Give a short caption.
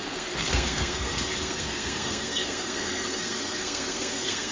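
ILIFE V50 Pro robot vacuum cleaner running, a steady hiss from its suction fan and brushes as it drives across a laminate floor.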